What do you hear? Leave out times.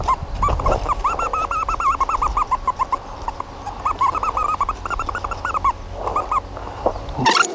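XP Deus metal detector giving a rapid, jumpy run of short warbling target tones as the coil sweeps over a target, a small piece mixing iron and non-ferrous metal.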